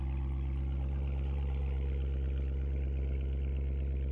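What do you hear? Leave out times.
2018 Corvette Grand Sport's 6.2-litre LT1 V8 idling steadily, an engine the owner judges to sound good.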